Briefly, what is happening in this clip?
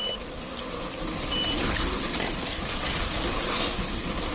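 Bicycle tyres rumbling and rattling over a gravel road, with wind buffeting the microphone. Late on come two short high beeps.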